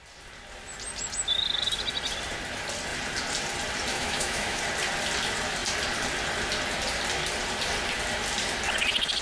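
Running shower water hisses steadily, with a few high bird-like chirps about half a second in. Near the end comes a rapid, high-pitched chattering trill, a mock 'Siberian barn squirrel' call.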